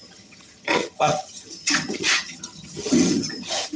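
Pigs grunting faintly, several short grunts spread through the few seconds.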